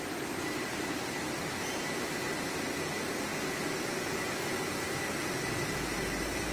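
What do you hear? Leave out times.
Steady mechanical roar of French fry production-line machinery running, with a thin high whine held throughout.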